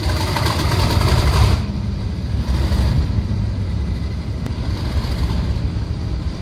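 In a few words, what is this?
diesel locomotive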